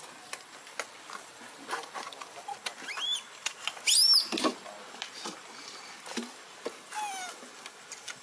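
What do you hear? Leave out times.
Macaques calling.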